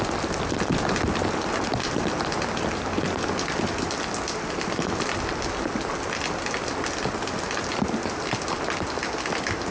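A downpour of rain falling steadily, with many loud single drops ticking irregularly on nearby surfaces.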